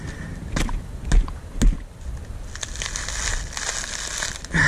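A coconut being husked on a pointed stick staked in the sand: three sharp thumps in the first two seconds as the nut is driven onto the point, then the crackle and rip of the fibrous husk being levered and torn away.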